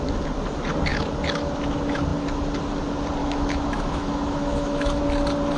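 Fox cub chewing and crunching food close up, a scatter of short sharp clicks in two bouts, over a steady hum.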